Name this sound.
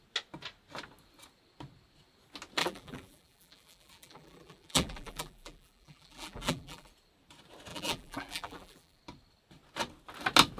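wood knocking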